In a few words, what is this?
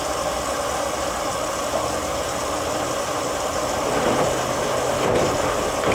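washing machine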